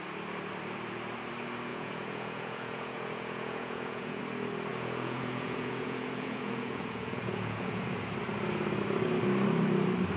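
A motor vehicle's engine humming steadily, growing slowly louder, loudest near the end.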